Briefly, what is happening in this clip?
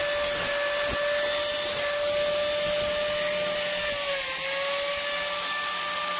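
Handheld angle grinder running against the steel edge of a curved chopping blade, sharpening it with a steady whine and grinding hiss.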